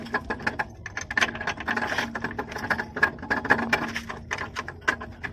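Rapid, irregular clicking and rattling of metal parts as an alternator is worked back into place on a truck's diesel engine by hand, over a steady low hum.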